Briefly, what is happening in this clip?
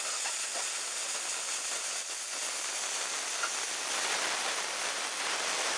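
Plasma cutter arc cutting through a steel car wheel rim.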